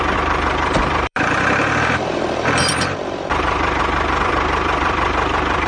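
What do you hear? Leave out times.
Tractor engine running steadily with a low chugging, broken off and resumed abruptly several times.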